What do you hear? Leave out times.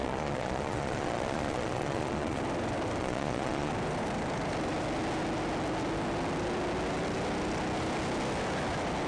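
Racing go-kart engine running hard, its pitch slowly rising and falling as the kart accelerates and slows through the corners. The recording is so loud that it is distorted.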